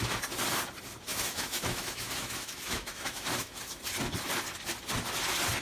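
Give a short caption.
Clear plastic polybag crinkling and rustling as folded clothing in it is handled and unwrapped, with scattered clicks and soft knocks.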